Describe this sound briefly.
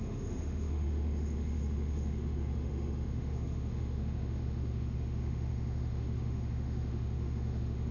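Orion city bus's engine idling steadily, heard from inside the passenger cabin while the bus stands.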